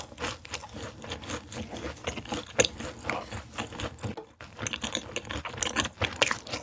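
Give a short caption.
Close-up eating sounds: repeated crunching and chewing.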